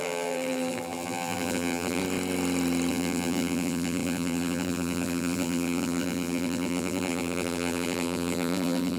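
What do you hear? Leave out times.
A portable fire pump's engine running hard and steady.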